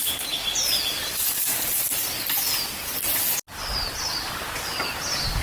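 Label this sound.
bird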